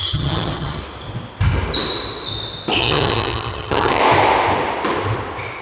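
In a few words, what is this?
squash rally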